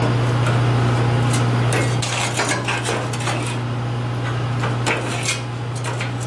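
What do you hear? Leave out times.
Metal clinking and scraping as a freshly plasma-cut part of quarter-inch steel plate is gripped with locking pliers and worked loose from the plate and the cutting table's slats, with irregular sharp clinks.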